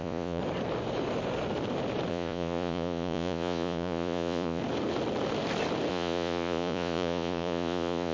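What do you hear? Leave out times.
Wind buffeting the microphone of a camera on a moving motorcycle, with the motorcycle's engine running underneath.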